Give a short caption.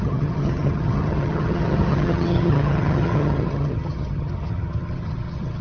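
Street traffic: a vehicle passing.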